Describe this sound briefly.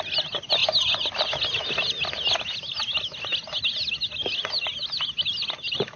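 A flock of baby chicks peeping continuously, a dense chorus of many short, high-pitched cheeps overlapping one another.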